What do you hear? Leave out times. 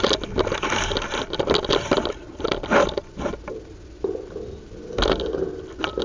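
Chimney inspection camera scraping and rattling against the inside walls of a flue as it is worked along it.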